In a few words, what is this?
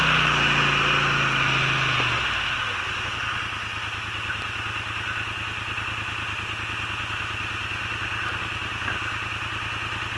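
ATV engine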